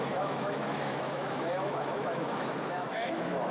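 Stock car engines running at low speed around the track, with indistinct crowd chatter close by.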